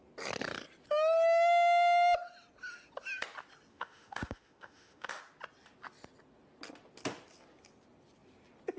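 A man laughing uncontrollably in short bursts, with hand claps, and a very loud high-pitched squeal held for about a second, about a second in.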